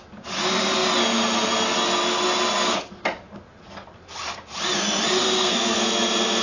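Cordless drill-driver with a T30 star bit sinking a structural screw through a steel shelf-bracket mounting plate: the motor runs steadily with a whine for about two and a half seconds, stops, and runs again for another stretch after a short pause.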